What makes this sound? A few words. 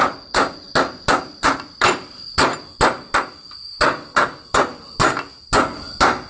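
hammer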